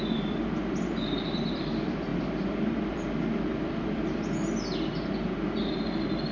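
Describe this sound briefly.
Small birds chirping and trilling repeatedly over a steady low rumble.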